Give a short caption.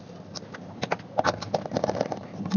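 Irregular small clicks and ticks of a screwdriver turning out the small screws of a docking speaker's plastic base, with hands handling the casing.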